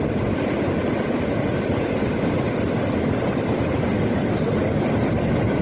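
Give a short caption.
Sea waves washing against the shore in a steady, continuous rush.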